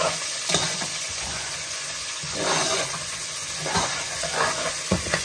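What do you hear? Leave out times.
Chopped onions with whole spices sizzling in an aluminium pot as a metal spoon stirs them, the spoon scraping and clicking sharply against the pot several times.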